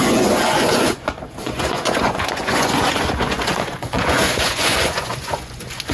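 Brown paper mailer being torn open by its pull tab, with paper and bubble wrap rustling and crinkling as the contents are pulled out.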